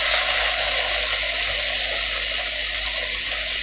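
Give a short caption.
Kimchi and pork belly sizzling steadily in a hot nonstick wok.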